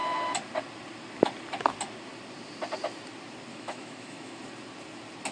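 A handful of short button clicks at irregular intervals as a new frequency is keyed in on a Stabilock communications test set. A steady test tone cuts off about half a second in.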